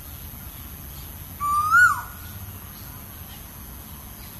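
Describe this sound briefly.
Asian koel calling.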